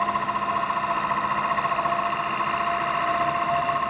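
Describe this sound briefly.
CNC wood lathe running steadily, a continuous machine whine with several held tones.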